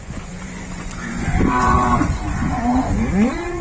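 Cattle mooing in a pen: several calls overlapping, one low and held, others higher and rising in pitch, growing louder toward the end.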